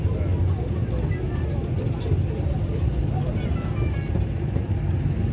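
Steady low rumble of roadside traffic with people's voices talking in the background. A vehicle horn starts to sound right at the end.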